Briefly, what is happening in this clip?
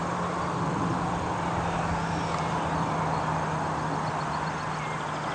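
Open countryside ambience: a steady background rush with a low engine drone that shifts in pitch a couple of times, likely from passing aircraft or traffic, and faint high bird chirps scattered throughout.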